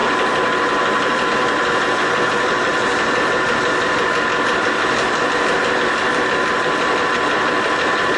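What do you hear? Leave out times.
Metal lathe running steadily as it turns a steel bar, a continuous mechanical whine with a fixed tone.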